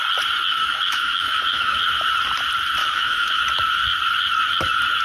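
Frogs calling in a dense night chorus from a flooded rice paddy: a steady, continuous trilling that pulses about three times a second. A few faint clicks sound over it, with one sharper click shortly before the end.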